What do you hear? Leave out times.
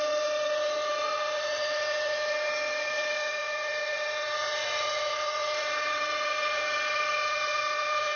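CNC router spindle running at a steady high whine with several overtones as its bit carves a door panel.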